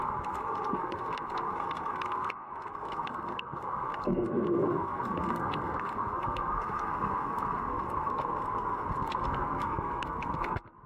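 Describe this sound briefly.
Underwater ambience picked up by a camera in the sea.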